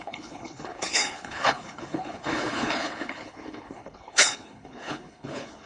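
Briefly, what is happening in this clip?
Metal dog bowls clinking and clattering as dog food is scooped from a bucket and tipped into them. There are a handful of sharp clanks.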